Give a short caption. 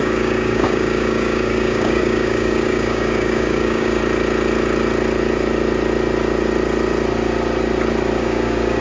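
Engine of a homemade hydraulic log splitter running steadily at a constant speed.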